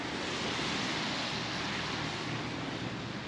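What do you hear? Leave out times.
Steady rain hiss on a wet city street.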